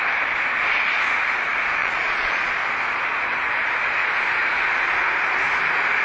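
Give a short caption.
Steady, loud hiss with no breaks or changes.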